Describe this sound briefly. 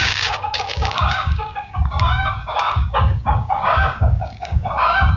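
Chickens clucking, a steady run of short repeated calls.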